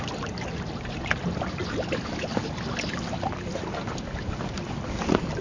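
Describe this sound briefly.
Water gently lapping and sloshing against shoreline rocks, with scattered light taps and clicks throughout.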